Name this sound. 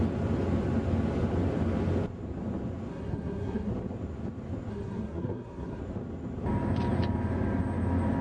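boat engine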